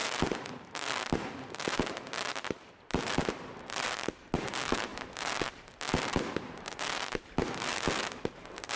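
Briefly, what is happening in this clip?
El Gato Terremoto 36s fireworks cake, a 50-shot battery of 20 mm tubes, firing shot after shot.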